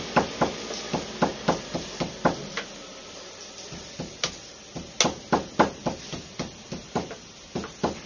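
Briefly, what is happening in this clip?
A machete chopping in quick irregular strokes.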